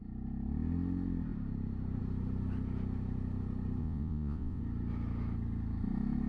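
Segway Snarler AT6 SX 570 ATV's 570cc single-cylinder engine engine-braking down an icy hill with the throttle released: a steady drone whose pitch shifts up about a second in and again about six seconds in. The engine braking is strong.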